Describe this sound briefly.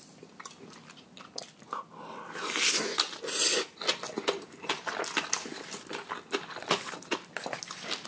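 A person eating spicy black-bean noodles (bul-jajang) close to the microphone.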